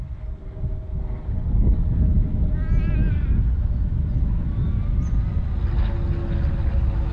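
Wind buffeting the microphone in a steady low rumble, with a faint steady hum underneath.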